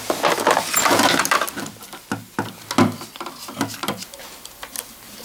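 Clicks and rattles of a plastic first-aid box being opened and its contents handled, busy for the first second and a half, then a few scattered single clicks.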